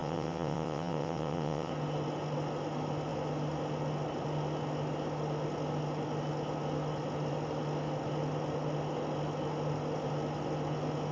Tascam DR-05. Recorded by me.